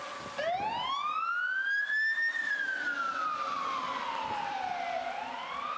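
Fire truck siren wailing as an older International pumper passes. About half a second in, its pitch sweeps up quickly from low to high, falls slowly over the next few seconds, and starts rising again near the end.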